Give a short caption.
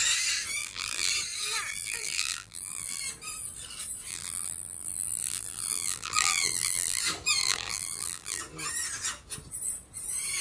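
A group of weaned piglets feeding together at a trough, squealing in a continuous string of short, high-pitched bursts.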